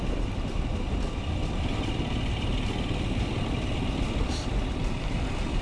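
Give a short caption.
A motorcycle being ridden: engine and road noise as a steady, even rumble with no let-up.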